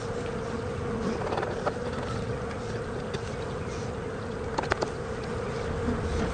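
Honeybees buzzing steadily over an open hive, the many-bee hum of a colony during a frame inspection. A few faint clicks about five seconds in.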